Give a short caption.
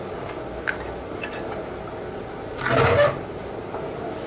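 Light metal clinks and knocks as a kerosene heater's sheet-metal chimney is handled.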